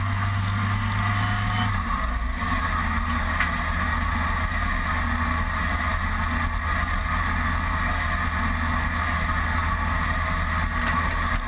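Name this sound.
motorcycle engine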